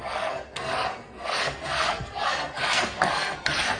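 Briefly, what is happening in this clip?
Hand-held standing-seam folder for the lower seam profile being pushed along the edge of a metal roofing sheet.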